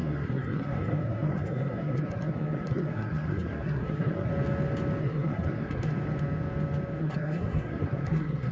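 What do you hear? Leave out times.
Inside the cabin of an Airbus A220-300, its Pratt & Whitney PW1500G geared turbofans and the rushing air make a steady hum with a few held tones through the final approach.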